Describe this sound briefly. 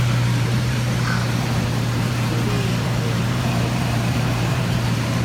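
A steady low hum of machinery, with faint indistinct voices in the background.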